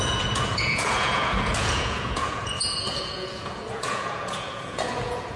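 Badminton rally on a wooden hall floor: repeated sharp racket strikes on the shuttlecock and short high squeaks of court shoes, ringing in a large hall, with voices in the background.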